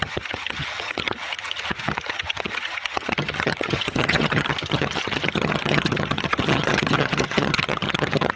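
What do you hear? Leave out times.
Heavy typhoon rain pouring down in a dense, crackling patter. Gusts of wind buffet the microphone in low rumbling swells that come and go.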